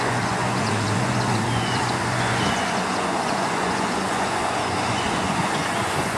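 Steady rushing outdoor background noise with a low hum that fades out about two and a half seconds in, and a few faint, short high chirps.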